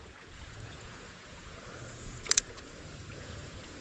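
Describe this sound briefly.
Steady soft hiss of a small creek flowing, with a few sharp clicks from handling the spinning rod and reel.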